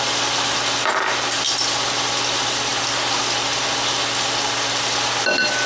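Chicken breasts sizzling steadily in coconut oil in a frying pan, with a few sharp clinks of a metal measuring spoon against a glass bowl and cutting board; one clink, near the end, rings briefly.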